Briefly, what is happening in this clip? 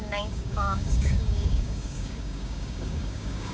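Steady low road rumble inside a moving car's cabin on rain-wet streets.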